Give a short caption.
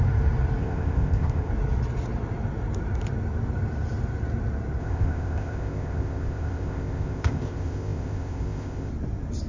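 Car driving on an open road, its tyres and engine making a steady low rumble.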